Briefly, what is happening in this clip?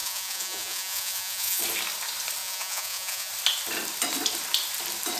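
Medu vadas deep-frying in hot oil in a kadhai: a steady sizzle with scattered crackles and clicks.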